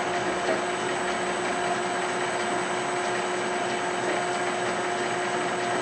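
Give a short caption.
Metal lathe running steadily, its tool taking a very light finishing cut on a Tecumseh engine crankshaft: an even mechanical hum with a constant whine.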